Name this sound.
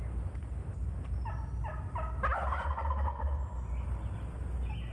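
turkey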